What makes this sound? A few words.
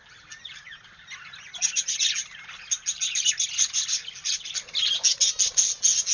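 budgerigar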